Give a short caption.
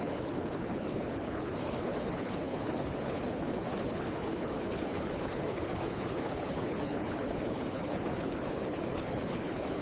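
Steady rush of wind and water with engine noise from a high-performance powerboat running at speed, wind buffeting the deck-mounted microphone.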